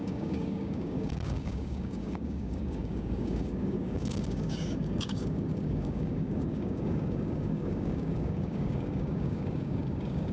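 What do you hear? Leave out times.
Steady loud roar of an Airbus A320-216's CFM56 engines and the runway rumble heard inside the cabin during the landing roll, with the thrust reversers open.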